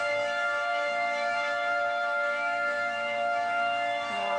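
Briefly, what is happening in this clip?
Outdoor tornado warning siren sounding a steady tone that holds its pitch, with several notes heard together, signalling a tornado warning.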